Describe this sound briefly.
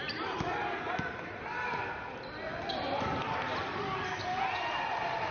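Basketball game sound in a gym: players and spectators calling out, with a basketball bouncing on the hardwood floor, echoing in the large hall.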